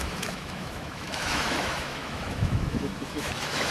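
Sea surf washing up the beach: a hiss that swells about a second in, eases, and swells again near the end. A couple of sharp clicks sound at the very start.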